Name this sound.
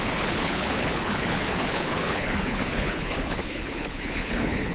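fire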